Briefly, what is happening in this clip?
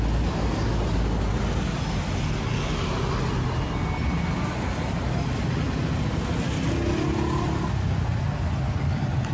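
Steady city street traffic: motor vehicles running past on a busy road, with a low engine hum under the road noise.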